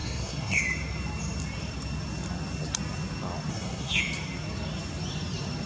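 Short, high, downward-sweeping animal calls, repeated every couple of seconds over a steady low hum.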